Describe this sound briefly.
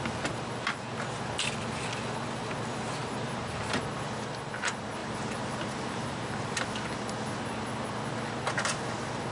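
Sharp plastic clicks and snaps from the upper fan shroud of a pickup's radiator being worked into place by hand: a few single clicks.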